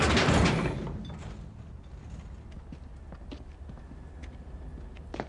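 A homemade wooden squeeze machine dumped into a metal dumpster: a loud crash and clatter in the first second that dies away, then a few small knocks near the end.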